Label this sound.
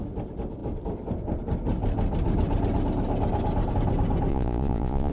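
boat engine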